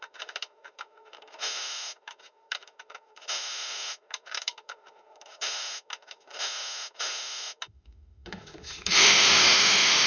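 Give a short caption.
Cordless drill boring dowel holes into the edge of a pine board through a plastic doweling jig.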